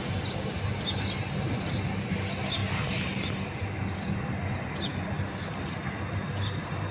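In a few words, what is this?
outdoor ambience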